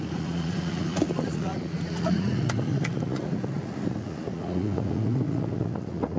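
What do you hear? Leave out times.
Pickup truck driving slowly along beach sand, heard from the cab with the window open: steady engine and tyre noise, with people's voices outside.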